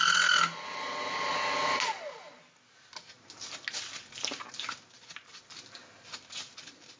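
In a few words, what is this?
milling machine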